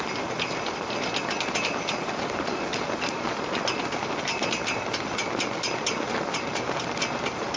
Geunhwa-dong, Chuncheon-si, Gangwon-do, South Korea - at the flagpoles
There is a line of flagpoles at the Korean War Memorial in Chuncheon. This recording was made in association with the early winter wind, and using 2 contact microphones and the external stereo mics of a sony PCM-10 recorder.
1 November 2014, 12:00